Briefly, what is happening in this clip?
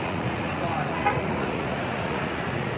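Road traffic on a busy multi-lane street.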